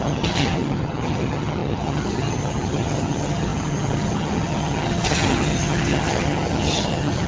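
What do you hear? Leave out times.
Inside an R160 subway car in motion: a steady loud rumble of wheels on rails.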